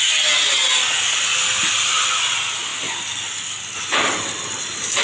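Water jet from a hose spattering onto a wet Rottweiler's coat and brick paving: a steady hissing splash that eases after about a second, with louder choppy splashing about four seconds in and again near the end.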